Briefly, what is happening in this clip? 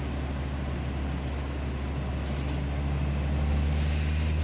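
Engine hum and road noise from inside a slowly moving car.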